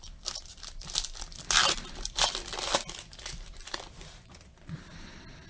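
Foil wrapper of a Topps Series 1 baseball card pack being torn open and crinkled, a quick run of short faint rips that is loudest one and a half to two and a half seconds in and fades out near the end.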